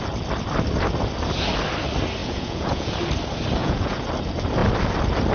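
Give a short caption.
Wind rumbling on the microphone of a camera riding on a moving bicycle, mixed with the noise of road traffic passing on the adjacent road, and a few light clicks.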